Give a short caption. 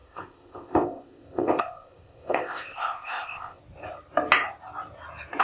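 Wooden spatula scraping and stirring across a nonstick frying pan as sugar cooks down into caramel.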